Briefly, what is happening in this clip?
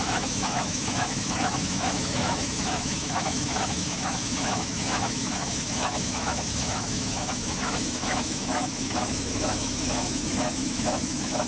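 Hot oil sizzling steadily in a large iron wok as a batch of puris deep-fries.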